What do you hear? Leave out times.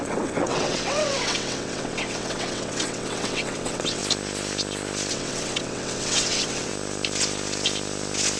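A steady hum made of several even tones runs under the whole recording.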